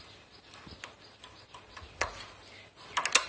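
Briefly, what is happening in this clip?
Light metallic clicks of a hand flat knitting machine's needles and a transfer tool as loops are moved onto a needle and the needle is pushed back.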